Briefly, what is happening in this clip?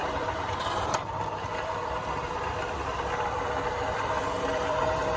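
SEOUL SUC25W electric rebar cutter running, its motor and gear train humming steadily.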